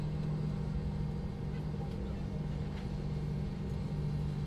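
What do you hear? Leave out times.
Cabin noise inside a McDonnell Douglas MD-90 taxiing onto the runway: the steady drone of its rear-mounted IAE V2500 turbofans, with a low hum.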